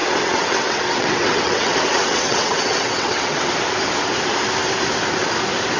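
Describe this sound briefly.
Loaded freight wagons rolling past close by: a steady rumble and clatter of wheels on the rails.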